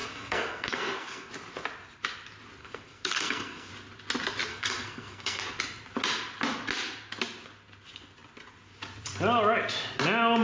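Clear rigid plastic blister packaging of a hand wire stripper crackling and clicking as it is handled, in irregular sharp clicks. A voice comes in near the end.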